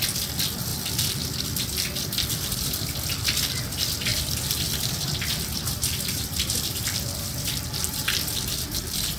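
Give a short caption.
Steady rain falling, a dense even hiss scattered with many small drop ticks over a low rumble.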